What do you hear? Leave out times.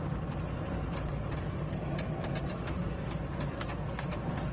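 Ford diesel truck engine running with no exhaust system or muffler, heard from inside the cab while driving.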